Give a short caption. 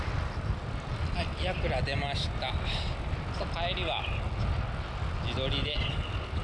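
Wind buffeting the microphone of a bicycle-mounted camera while riding, a steady low rumble.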